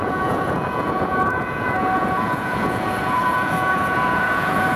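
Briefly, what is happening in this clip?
Dutch emergency two-tone siren.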